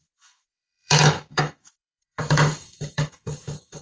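Steel hand files with wooden handles being set down on a wooden workbench and nudged into line: a loud clunk just over a second in, another about a second later, then a quick run of light knocks.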